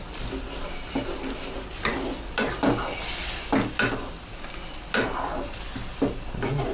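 Wooden spatula scraping and stirring shrimp and squid through a bubbling chili-paste sauce in a non-stick wok, with irregular strokes over a steady sizzle.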